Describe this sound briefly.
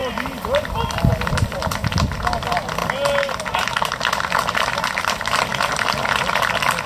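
Crowd applauding steadily, a dense continuous patter of many hands, with voices mixed in.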